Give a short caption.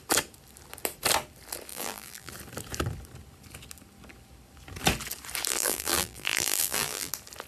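Hands kneading, squeezing and stretching glossy slime mixed with foam beads and glitter: irregular sticky crackles, pops and squishes as the slime is pressed and pulled apart, with short pauses between handfuls.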